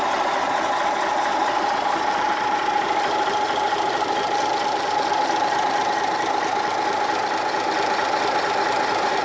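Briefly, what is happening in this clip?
Gardner 6LX straight-six diesel engine running steadily at an even speed, with a steady tone sitting above the running.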